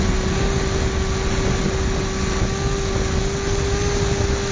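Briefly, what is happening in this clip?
Model aircraft motor and propeller running steadily in flight, a constant whine over a rush of wind noise.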